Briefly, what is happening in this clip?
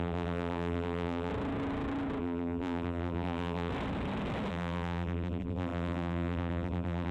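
Loud, continuous engine sound of a line of cruiser and touring motorcycles riding past one after another, several engines heard at once with their pitch shifting as each bike goes by.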